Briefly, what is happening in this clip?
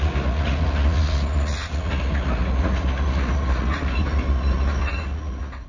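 Diesel locomotives rolling past: first an RJ Corman GP10 switcher moving slowly.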